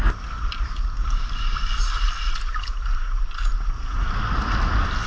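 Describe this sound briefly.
Wind rumbling on the microphone and water lapping against a kayak hull, with a few light clicks.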